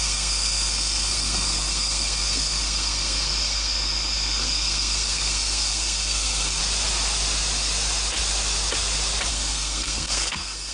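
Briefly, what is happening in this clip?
Steady high-pitched drone of forest insects.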